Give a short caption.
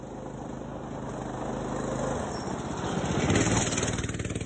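Coleman CT200U-EX mini bike's 196cc single-cylinder four-stroke engine running under throttle as the bike is ridden.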